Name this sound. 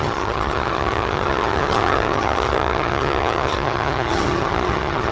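rumble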